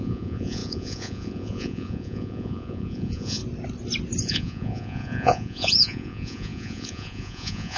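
Three short, high-pitched animal calls with sweeping pitch, a little after four seconds in, about five and a half seconds in and about six seconds in. They sound over a steady low background noise with a few scattered light clicks.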